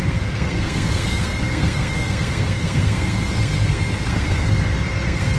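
An engine idling steadily with a low rumble, with a faint steady high-pitched tone over it.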